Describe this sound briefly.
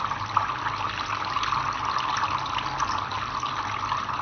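Liquid splashing and trickling steadily as it cascades down a tiered drinks fountain, spilling over the rims of its bowls into the basin below.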